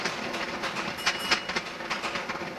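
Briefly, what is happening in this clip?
British Rail Class 156 Sprinter diesel multiple units passing through a junction: a steady diesel engine note under loud, rapid clatter of wheels over rail joints and points.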